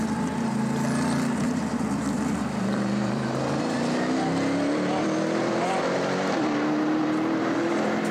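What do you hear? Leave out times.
Mercedes SLS AMG GT3 race car's 6.2-litre V8 at racing speed, its note rising and falling several times as it accelerates and changes gear.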